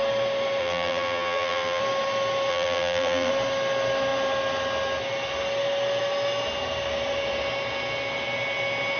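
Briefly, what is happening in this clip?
Small 3040 CNC router's spindle running with a steady high whine while its 1/16-inch end mill cuts through 1/4-inch Baltic birch plywood.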